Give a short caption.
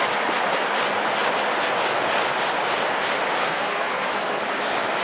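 Steady rushing of a fast-flowing river running white over rocks.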